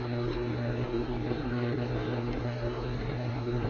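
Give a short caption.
Elevator car running.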